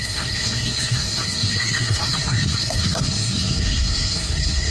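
Water being poured into a camping cook pot, an uneven trickle with small splashes, while insects trill steadily behind.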